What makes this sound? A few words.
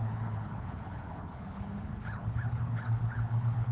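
bird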